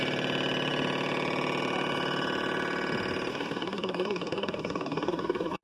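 Cylinder-head surfacing machine running with a steady, even hum and whine while it trues the warped deck of a 12-valve Cummins head. The sound cuts off suddenly near the end.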